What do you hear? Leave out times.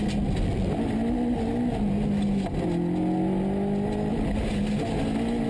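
Rally car's engine heard from inside the cockpit.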